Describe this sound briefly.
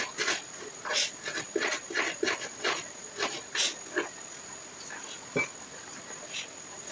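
Kitchen knife slicing raw chicken breast on a wooden chopping board: irregular light taps and knocks of the blade on the board, with a few sharper knocks.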